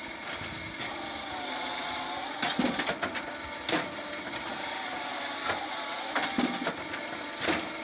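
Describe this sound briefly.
Electric-driven firewood processor running, with a steady machine drone and frequent knocks and clatter of logs on the chain deck and conveyor.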